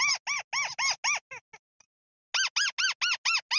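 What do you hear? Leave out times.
Buff-banded rail calling.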